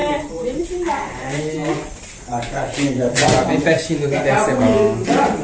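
People talking, their words indistinct.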